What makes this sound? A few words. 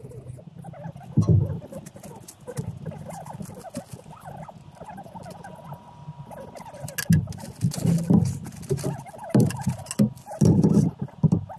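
plastic sheeting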